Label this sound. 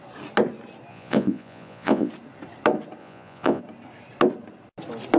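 wooden mallet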